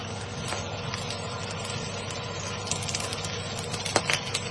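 Glazed pork ribs sizzling and crackling on a hot oven tray as a pastry brush works more glaze on, over a steady low hum. The crackles come thicker after about three seconds.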